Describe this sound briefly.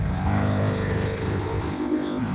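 Diesel semi-truck engine compression brakes (Jake brakes) firing in loud, steady, low bursts as trucks pass, in three long stretches, the pitch sliding as each truck goes by.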